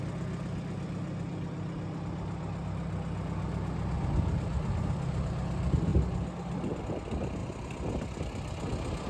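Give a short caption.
McCormick Farmall H tractor's four-cylinder gasoline engine idling steadily.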